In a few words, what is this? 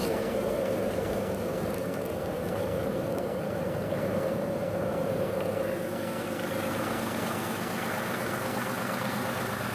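tractor engine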